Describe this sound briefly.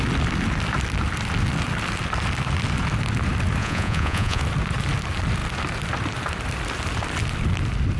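Slabby pahoehoe lava front creeping forward: a continuous scraping and crackling as slabs of cooling crust are dragged over the older hardened flow, with many scattered sharp clicks and pops over a steady low noise.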